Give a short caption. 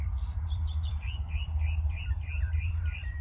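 Birds calling.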